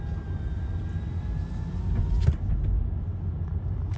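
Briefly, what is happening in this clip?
Sounder commuter train approaching slowly with a steady low rumble.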